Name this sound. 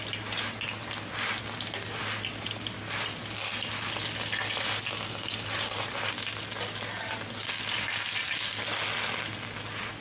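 frying paratha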